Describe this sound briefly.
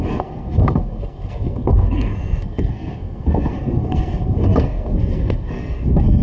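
Stunt scooter riding a skatepark ramp: wheels rolling with a low rumble, and about six sharp clacks and thuds as the wheels and deck hit the metal coping and the ramp.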